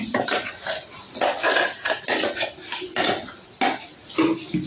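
Steel spoon scraping and clinking against the inside of a steel mixer-grinder jar while scooping out ground coconut paste: a string of irregular clinks and short scrapes, about two a second.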